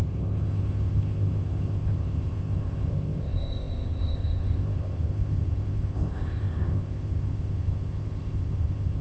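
A steady low rumble with no speech, plus a faint short high tone about three and a half seconds in.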